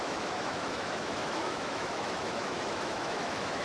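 Fast-flowing floodwater rushing past, a steady, even wash of noise.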